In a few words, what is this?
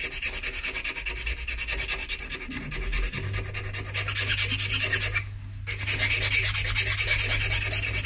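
file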